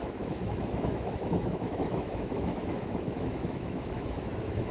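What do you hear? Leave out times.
Suburban EMU electric train running at speed, a steady rumble of wheels on rails heard through an open doorway.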